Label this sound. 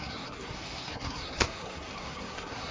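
birds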